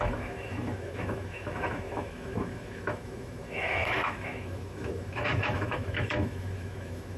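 Light clicks and taps of 3D-printed plastic parts being handled and fitted together, with a brief rustle about three and a half seconds in and a quick run of sharper clicks a little after.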